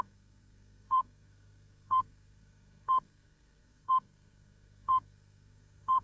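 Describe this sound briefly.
Countdown-leader beeps at the head of an old video tape.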